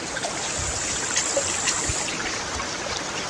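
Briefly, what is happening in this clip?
Small forest brook babbling over stones, a steady rushing, with a few faint clicks.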